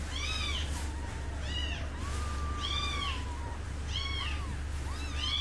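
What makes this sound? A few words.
kitten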